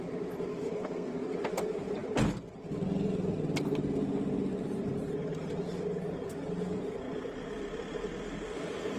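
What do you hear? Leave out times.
Truck engine running, heard from inside the cab while driving, its note rising and falling with the throttle.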